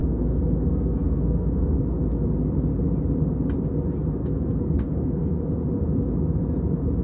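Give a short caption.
Steady cabin noise of an Airbus A320neo in the climb: a constant low roar of airflow and its two CFM LEAP-1A turbofans at climb power, with a faint steady whine above it.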